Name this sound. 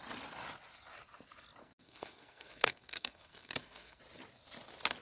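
rustling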